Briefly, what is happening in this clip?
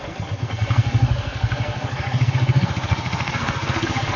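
Engine of the vehicle being ridden, running steadily on the move, with road and wind noise.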